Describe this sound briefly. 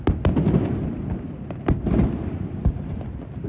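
A fireworks display: about ten sharp bangs at irregular intervals, some in quick pairs, with a low rolling rumble between them.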